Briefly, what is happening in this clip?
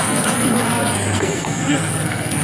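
Street background noise.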